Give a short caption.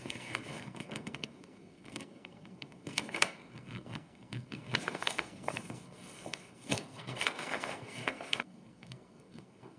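Brown kraft paper rustling and crinkling as hands fold and crease it, in irregular bursts with short quiet pauses and a few sharp clicks.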